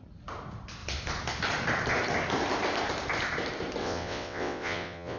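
Applause: a small group clapping by hand, starting about half a second in and dying away shortly before the end.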